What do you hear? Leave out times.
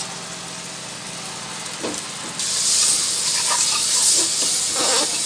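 Beef curry masala frying and sizzling in an open aluminium pressure cooker, while a spatula stirs it and knocks and scrapes against the metal pot.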